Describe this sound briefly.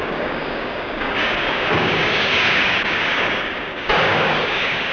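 Drop hammer forging a red-hot blank into a jet-engine compressor wheel disc: heavy blows, each starting sharply and dying away slowly.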